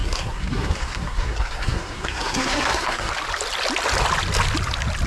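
Wind rumbling on the microphone over small waves lapping against the shore, with faint scattered ticks and splashes.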